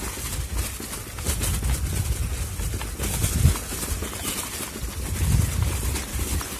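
Mountain bike riding over a rough, muddy forest track: a low rumble from the tyres, with irregular rattles and clicks as the bike goes over bumps.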